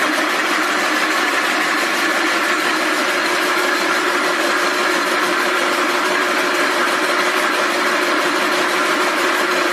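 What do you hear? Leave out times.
Rope braiding machine running steadily: a loud, even mechanical noise with a steady hum in it, unchanging throughout.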